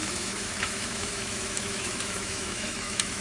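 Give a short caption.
Corned beef and cabbage filling sizzling steadily in a hot frying pan.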